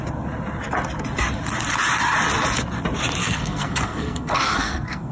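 A picture-book page being turned by hand: paper rustling and sliding, loudest about two seconds in, with a short tap about a second in and another rustle near the end.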